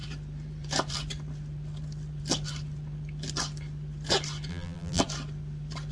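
Chef's knife chopping dandelion greens on a wooden cutting board: about six sharp chops, roughly one a second and unevenly spaced.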